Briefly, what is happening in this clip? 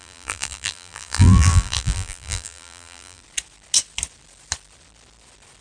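Small metal parts of a disassembled miniature circuit breaker mechanism clicking and clinking as they are handled and worked with a hand tool.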